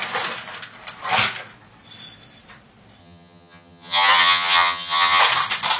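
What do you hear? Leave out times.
Small dishes and utensils handled on a tray and mat, scraping and rattling in short bursts.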